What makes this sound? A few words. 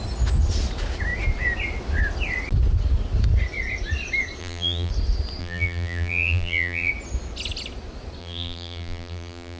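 songbird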